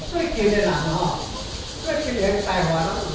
Paper Dome, 桃米里 Puli Township - Press conference
Old people introduce traditional fishing tools, Cicadas sound, Traffic sound